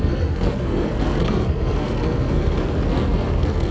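Twin carbureted 509-cubic-inch V8 marine engines of a Fountain 32 powerboat running steadily with the boat under way.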